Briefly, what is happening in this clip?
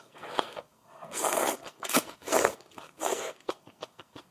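A person eating spicy river snail rice noodles close to a clip-on microphone: steady wet chewing clicks throughout.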